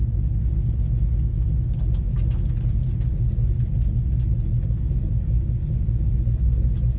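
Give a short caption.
1970 Chevrolet Chevelle's engine running steadily: a deep, even sound with no revving.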